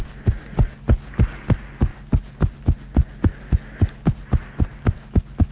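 A rapid, evenly spaced run of thumps, about three a second, over a faint steady hum.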